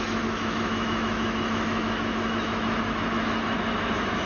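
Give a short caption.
Class 43 HST power car's diesel engine running as the train pulls into the platform, with a steady held tone over the rumble.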